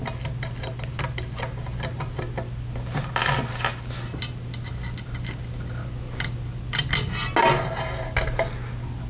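Small metal clicks and taps as hex screws, a plastic spacer and a standoff are handled and fitted by hand through the holes of a perforated aluminium channel, with a louder clatter of parts about seven and a half seconds in.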